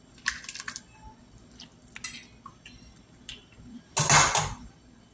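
Metal ladle clinking against a ceramic soup bowl as soup is served: a few light taps, then a louder cluster of clinks about four seconds in.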